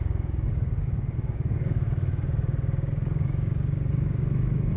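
Motorcycle engine running steadily as the bike rides along at low speed, heard from on board, with a dense low pulsing from the engine.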